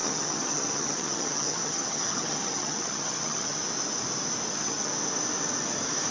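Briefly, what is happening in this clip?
CNC lathe turning a large metal roll, the cutting tool cutting grooves into it and throwing off chips.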